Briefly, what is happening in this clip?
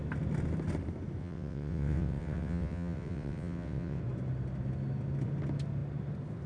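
Motorbike street traffic heard from a moving motorbike.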